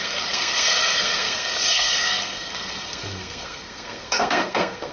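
Liquid pouring from a jug into an aluminium cooking pot on the stove, a hissing rush that fades out after about two and a half seconds. A few sharp knocks follow near the end.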